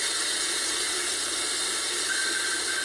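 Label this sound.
phone ringing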